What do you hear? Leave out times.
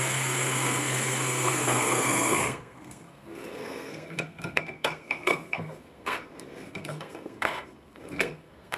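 LEGO Technic machine running off a single XL motor: a steady motor whir mixed with the clatter of plastic gears, worm gears and clutches.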